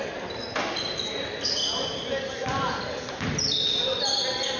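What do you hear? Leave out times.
Basketball game sounds in a gym: the ball bouncing on the hardwood court, many brief high sneaker squeaks, and players' indistinct shouts, all echoing in the large hall.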